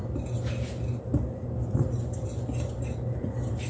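Wire whisk stirring dry flour in a glass bowl: faint, irregular scratching strokes with a few light clicks of the wires against the glass.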